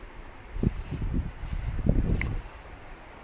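Wind buffeting the camera microphone in uneven low gusts, with a faint click about two seconds in.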